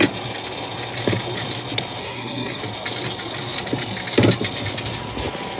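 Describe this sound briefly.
Small motor of a rotating disco ball light running with a steady hum, with a few sharp clicks over it.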